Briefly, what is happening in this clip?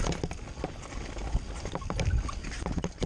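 Mountain bike riding down a rough dirt trail: irregular clattering knocks from the tyres, chain and frame over bumps and roots, with a low rumble of wind on the microphone.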